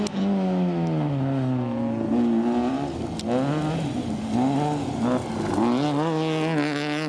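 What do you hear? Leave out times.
Rally car engines revving hard and lifting off again and again on a tight gravel slalom course.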